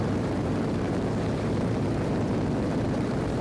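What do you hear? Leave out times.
Steady, loud drone of a de Havilland DHC-2 Beaver floatplane's engine and propeller in cruise, heard from inside the cabin.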